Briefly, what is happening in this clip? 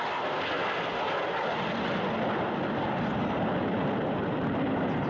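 Jet engine noise from a formation of eight KAI T-50B jets, each with a single F404 turbofan, passing overhead. It is a loud, continuous rush that grows deeper as the formation goes by.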